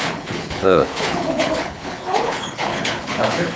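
Birds in a coop cooing quietly, a few low calls.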